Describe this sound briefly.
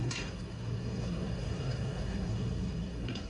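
Scattered small clicks and taps of a screwdriver working on a Canon copier's plastic and metal parts, a few at a time at irregular intervals, over a steady low hum.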